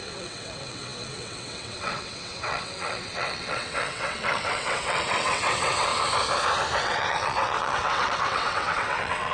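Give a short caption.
LEGO model freight train of hopper cars rolling past close by on plastic track, its wheels clicking rapidly and evenly over the track joints and growing louder as it nears. Voices of a crowd murmur underneath.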